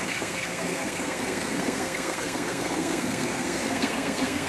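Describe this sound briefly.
Pressure washer running steadily, its motor and pump humming under the hiss of the high-pressure water jet spraying against vinyl siding.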